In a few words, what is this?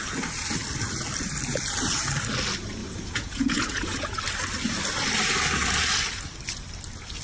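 water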